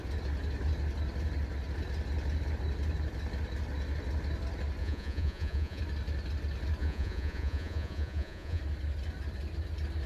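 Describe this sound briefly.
Steady low rumble of an idling engine, even throughout.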